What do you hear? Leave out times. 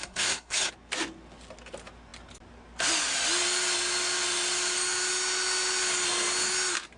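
Cordless drill.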